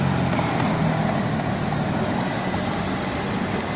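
Steady road traffic noise: an even rumble of passing vehicles with a low engine hum beneath it.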